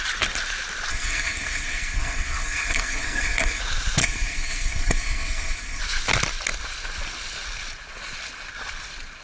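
Shallow seawater splashing and sloshing close to a waterproof action camera as people run and kick through it, with about seven sharp taps of water or hands striking the camera housing, the loudest near the middle and about two-thirds through.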